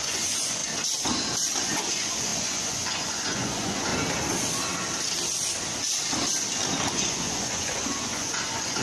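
Steady din of a pressure cooker production line's punch presses and conveyors running together, a dense machinery noise with a constant high hiss.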